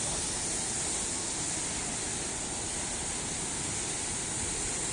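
Flash-flooded river in spate, a steady loud rush of churning floodwater.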